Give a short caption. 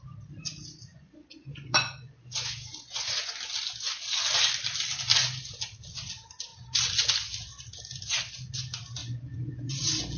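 Raw onion being sliced in the hand with a kitchen knife.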